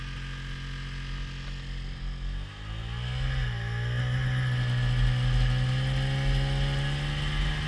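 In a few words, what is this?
snowmobile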